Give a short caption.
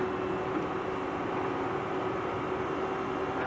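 Toy tractor's small electric motor and gears whirring steadily as it crawls over dry dirt.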